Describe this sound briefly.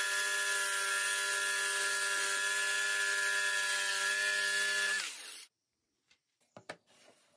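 Electric jigsaw cutting across a pine board.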